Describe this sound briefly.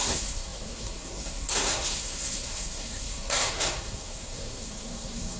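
Metal tongs clanking against a stainless-steel baking tray and plate as slices of garlic bread are lifted off, about four separate sharp clinks over a steady low hum.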